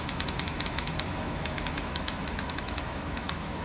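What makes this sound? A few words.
remote control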